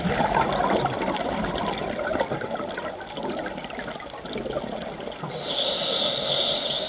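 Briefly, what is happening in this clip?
Scuba diver breathing through a regulator underwater.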